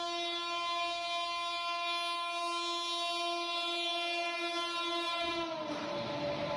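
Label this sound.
train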